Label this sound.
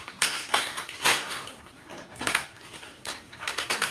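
plastic packaging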